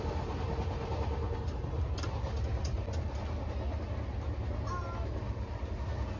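Steady low rumble of a moving passenger train, heard from inside the coach, with a few faint clicks and a brief high squeak about five seconds in.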